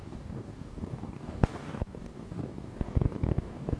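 Low rumbling noise on a poor built-in microphone, with two sharp clicks a little after one and a half seconds in and uneven crackling from about three seconds on.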